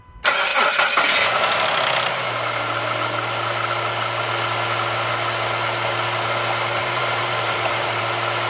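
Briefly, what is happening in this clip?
A few soft beeps and clicks.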